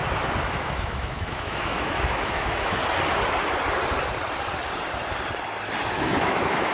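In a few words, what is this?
ocean waves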